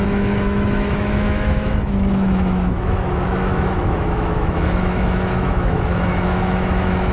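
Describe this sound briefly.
Mini stock dirt track race car's four-cylinder engine running hard at high revs, heard from inside the cockpit over a haze of wind and tyre noise.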